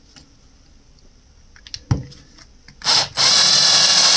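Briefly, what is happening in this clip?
Electric drill with a thin twist bit boring pilot holes into PVC end caps, in two long spells of drilling, one per cap, each broken by short stops as the trigger is released. A few light clicks of handling come before the first spell.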